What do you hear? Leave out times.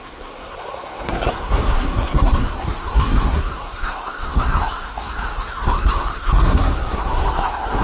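A vehicle siren yelping in quick rising and falling sweeps.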